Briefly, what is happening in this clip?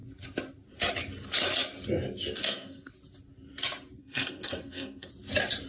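Glock pistol being handled and field-stripped: a dozen or so sharp metallic clicks and clacks at irregular intervals as the slide is worked and taken off the frame.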